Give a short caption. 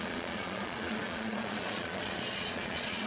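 Freight train of covered hopper cars rolling past at speed: a steady rumble and clatter of steel wheels on the rails, with wheel squeal from the curve.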